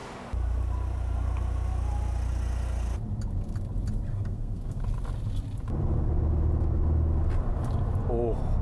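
Mercedes-Benz SLK200 (R172) engine and road noise heard from inside the cabin while driving, a steady low drone that gets louder about five and a half seconds in.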